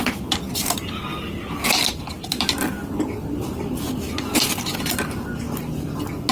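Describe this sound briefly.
Kitchen knife chopping a peeled banana heart on a wooden cutting board.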